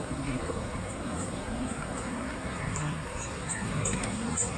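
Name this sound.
bird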